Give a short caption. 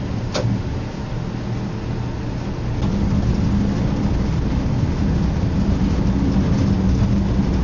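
Machinery inside the deck of the Silver Spade, a Bucyrus-Erie 1950-B electric stripping shovel, running as the upper works swing.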